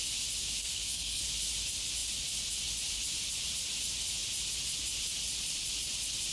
In the cemetery, Cicadas sound, Traffic Sound, Very hot weather
Zoom H2n MS+ XY
7 September, ~12:00